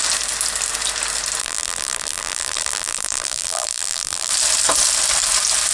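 Butter sizzling and crackling steadily around onion halves frying in a pan. From about halfway through, a spatula pushes the onions across the pan, adding a few short scrapes and knocks.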